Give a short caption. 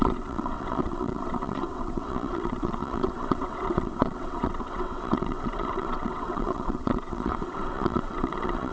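Wheels rolling fast down a loose gravel track: a steady rumbling ride noise with frequent small clicks and knocks from stones and bumps, and some wind on the microphone.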